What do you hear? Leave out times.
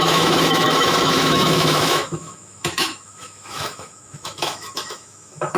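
Sewing machine running as it stitches a seam, in three runs.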